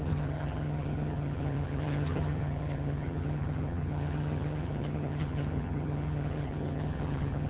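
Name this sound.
boat engine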